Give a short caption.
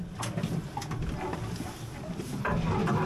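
A boat's engine running with a steady low hum under wind and water noise, with scattered clicks and knocks from the rod, reel and rail as a heavy fish is reeled in.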